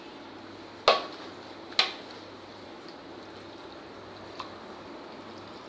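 Water sloshing softly as shredded raw potato is swished and rinsed by hand in a shallow dish. Two sharp knocks, about a second apart, come a little after half a second in.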